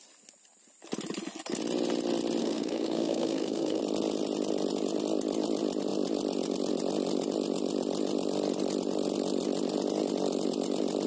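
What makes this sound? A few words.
chainsaw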